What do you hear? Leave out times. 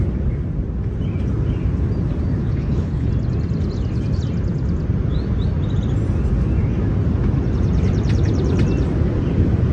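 Wind buffeting the microphone in a steady low rumble.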